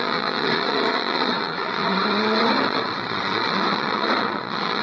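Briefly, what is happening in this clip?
Demolition derby cars' engines revving hard, their pitch rising and falling again and again as the cars accelerate across the dirt arena.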